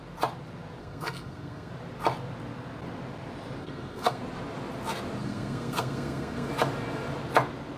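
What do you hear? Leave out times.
Cleaver chopping on a wooden cutting board.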